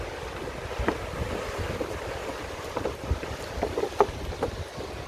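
Wind buffeting the microphone over the steady hiss of surf breaking on rocks, with a low rumble and a few short knocks.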